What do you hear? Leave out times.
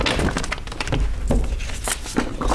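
Sheets of paper rustling and crinkling as they are picked up and handled, in a string of short, irregular rustles.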